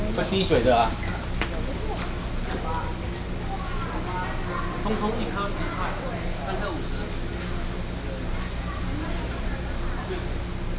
traffic sound, At the entrance to the sightseeing shops, Tourists